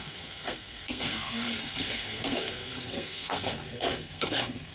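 Chili spice paste sizzling in a wok while a metal spatula scrapes and knocks against the pan several times; the sizzle fades toward the end.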